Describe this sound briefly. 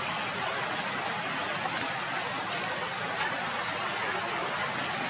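Steady outdoor background hiss, even and unbroken.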